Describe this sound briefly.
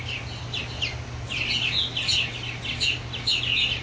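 A flock of purple martins chirping and chattering without pause in flight, adults calling to newly fledged young. A faint steady low hum runs underneath.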